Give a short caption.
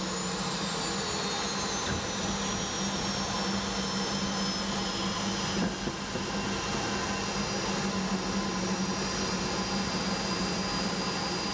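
Jet engine running at high power, heard from inside the cockpit as the aircraft moves along the runway: a steady, loud rushing noise with a low hum and a high whine.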